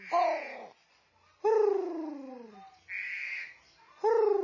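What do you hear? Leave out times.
A caged pet crow calling.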